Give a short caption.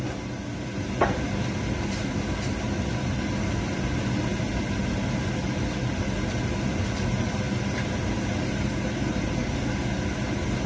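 Steady hum and hiss of a stove heating a pan of soup broth as it comes to a boil.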